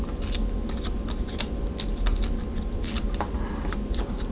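Paper being handled and worked: irregular short, crisp scrapes and rustles, bunched together about two seconds in and again near the three-second mark, over a low steady hum.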